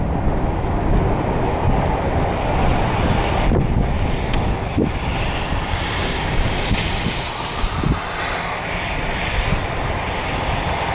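Airbus A320 jet engines running as the airliner rolls along a runway, a steady rushing noise that grows stronger about halfway through. Wind buffets the microphone, with a sharp gust thump about three and a half seconds in.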